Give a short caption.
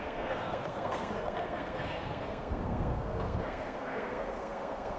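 Inline hockey play: skate wheels rolling on plastic sport-court tiles.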